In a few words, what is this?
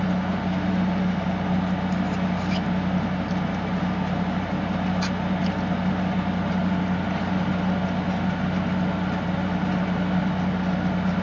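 air conditioner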